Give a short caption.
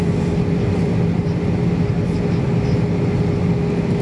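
Airbus airliner's jet engines heard from inside the cabin at a window seat over the wing: a loud, steady drone with two low humming tones running through it.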